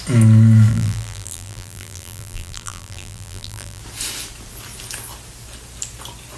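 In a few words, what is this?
chewing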